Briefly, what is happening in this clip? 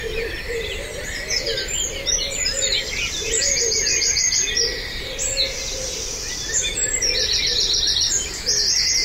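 Songbirds singing in spring.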